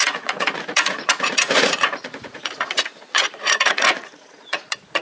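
Metal clicking and rattling of gears and a shift fork being worked by hand in the open six-speed gearbox of a U445 DT tractor, as a gear is engaged and moved. The clicks come in quick irregular clusters.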